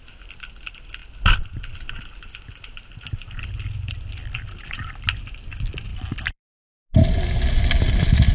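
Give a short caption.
Underwater ambience heard through an action camera's housing.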